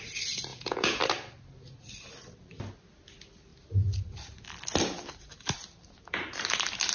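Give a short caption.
Hands handling slime ingredients: a plastic container picked up and handled, and soft yellow modelling clay stretched and pulled apart, giving a run of short, irregular sticky tearing and crackling sounds with quiet gaps between.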